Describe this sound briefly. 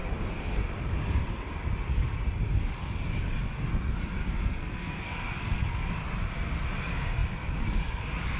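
Airbus A321-211 jet airliner's twin CFM56-5B turbofan engines at takeoff thrust during the takeoff roll, a loud steady rumble with a higher whine on top.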